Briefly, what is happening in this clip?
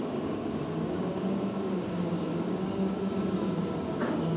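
The engines of an SLJ900/32 mobile bridge girder erecting machine running steadily, making a continuous mechanical drone whose pitch wavers up and down.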